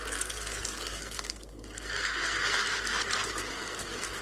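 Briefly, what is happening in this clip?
A person breathing in and out of a plastic bag held over the nose and mouth, rebreathing the same air, the plastic crinkling as the bag fills and empties. The breaths come in a slow rhythm.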